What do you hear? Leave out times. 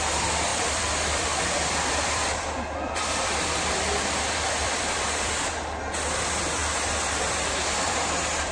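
Ground pyrotechnic fountains spraying sparks with a loud, steady hiss.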